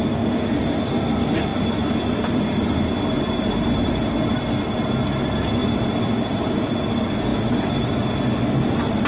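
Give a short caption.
Steady electric fan hum with a thin high whine, like a kitchen extractor fan running, broken by a few light clicks of kitchen utensils.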